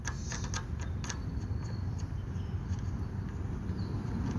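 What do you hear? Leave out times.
Small clicks and light rattles of a Honda GX200's air cleaner cover and filter being handled and taken off by hand.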